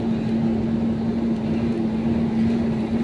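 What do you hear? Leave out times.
Truck engine droning steadily from inside the cab while driving.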